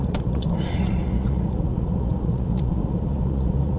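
Steady low hum of a car heard from inside its cabin, with a few faint clicks near the start.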